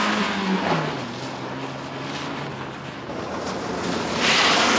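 A van's engine running as it drives across rough ground, its note dropping about a second in, with a louder rush of tyre and road noise near the end.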